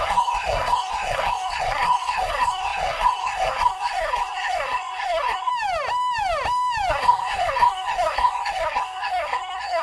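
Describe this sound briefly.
Ambulance siren in a fast yelp.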